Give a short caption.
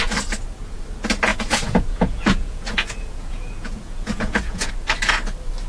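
Scattered clicks, knocks and rattles of hands working at a motorhome's overhead locker and its door, with things being handled inside it.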